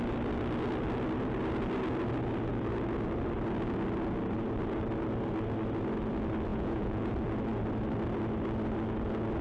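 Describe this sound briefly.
Mini GP pocket bike's small engine running under way at steady throttle, loud and close.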